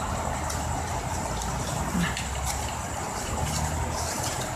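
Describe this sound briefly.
Satin ribbon being handled and folded by hand: light scattered crinkles and clicks over a steady background hiss with a thin high whine.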